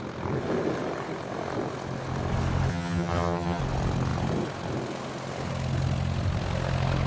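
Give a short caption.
A Cessna single-engine propeller airplane's piston engine runs at steady taxi power as it taxis past, loud and even-pitched.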